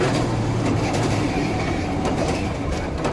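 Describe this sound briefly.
Naturally aspirated three-rotor Mazda 20B rotary engine of a rally Mazda RX8, heard from inside the cockpit at full throttle, its pitch climbing and dropping again and again through the gears, with a few brief dips in level.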